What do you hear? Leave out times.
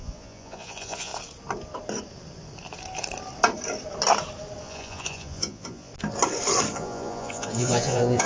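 Steel ladle stirring and clinking against an aluminium saucepan of boiling Kashmiri green tea (kahwa) and whole spices, over the bubbling of the boil. The clinks come at irregular moments.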